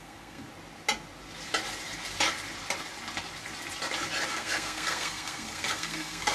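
Chopped onions and ginger-garlic paste frying in hot oil in a kadhai while a spatula stirs, with sharp clicks of the spatula knocking and scraping against the pan from about half a second in. The sizzling grows louder about halfway through as the mix is stirred.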